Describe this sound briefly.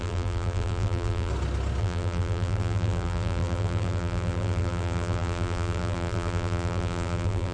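Diesel farm tractor engine running steadily as it tows and drives a compost turner through a compost windrow.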